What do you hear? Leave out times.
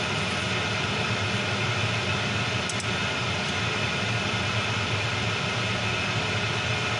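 Steady fan hum and hiss with no change throughout.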